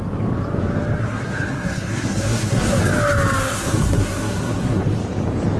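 Small electric RC model plane making a high-speed flyby: its motor and propeller whine climbs in pitch and loudness as it approaches, then drops in pitch as it passes about three seconds in. Wind rumbles on the microphone underneath.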